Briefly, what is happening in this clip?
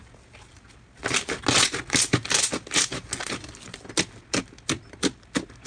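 Slime being pressed and kneaded by hand, giving dense, rapid clicking and popping as trapped air bursts.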